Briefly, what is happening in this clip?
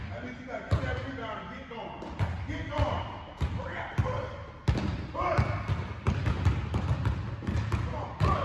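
Several basketballs being dribbled on a gym floor, a quick, overlapping run of bounces, with voices talking over them.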